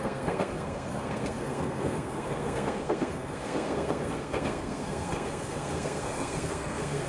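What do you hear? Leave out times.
Interior running noise of a JNR 213 series electric train's motor car: a steady roll of steel wheels on rail, with a faint traction-motor whine that rises slowly in pitch as the train gathers speed.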